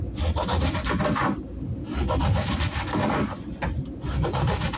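Kitchen knife sawing through a cucumber on a cutting board, a rapid scraping in three runs of strokes, slice after slice.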